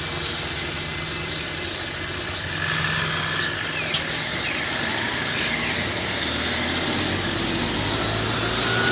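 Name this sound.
traffic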